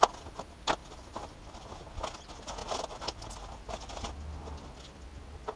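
Foam packing wrap rustling and crinkling as it is pulled off a new motorcycle fairing panel, with sharp crackles about a third of a second and half a second in.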